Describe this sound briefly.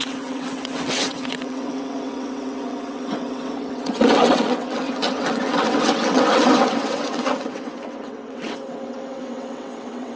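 A truck-mounted grapple crane's engine and hydraulics run with a steady hum that shifts in pitch as the boom works.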